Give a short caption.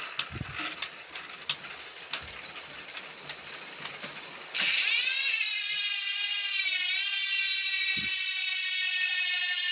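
Sword performance rear hub's six-pawl freehub freewheeling fast.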